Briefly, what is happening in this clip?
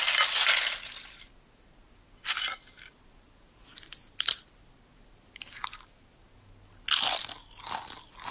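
Crunching of a chip being dipped, bitten and chewed.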